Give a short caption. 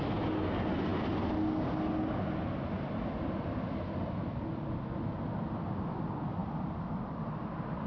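Road traffic on a city street: a steady wash of passing cars.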